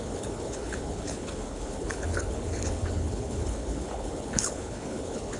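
Close-miked chewing of a mouthful of corn dog: soft, moist mouth clicks and crunches, with one sharper click near the end.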